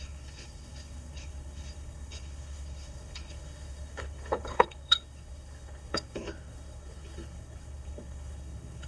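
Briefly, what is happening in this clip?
Scattered metal clinks and taps of hand tools against a bronze boat propeller and its shaft nut as the propeller is fitted, with a pipe wrench set on the nut.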